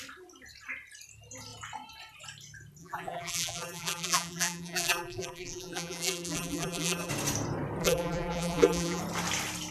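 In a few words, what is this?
pouring water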